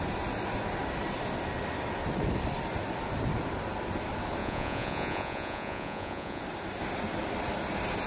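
Distant jet noise of an Airbus A320-214's CFM56 engines on short final and flaring to land: a steady rushing sound, mixed with wind buffeting the microphone in a few low gusts.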